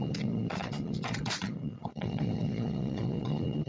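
Several light, sharp clicks or taps, bunched in the first two seconds with a few more later, over a steady low hum.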